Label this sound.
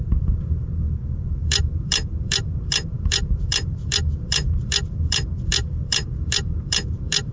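clock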